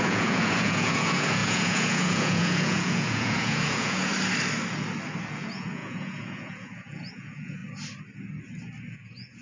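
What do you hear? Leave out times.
A motor vehicle's engine passing by.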